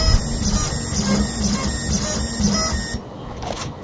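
Delta 3D printer's stepper motors running as the effector moves over the bed during proximity-sensor auto-calibration, giving short whining tones that change pitch with each move. The motors stop about three seconds in.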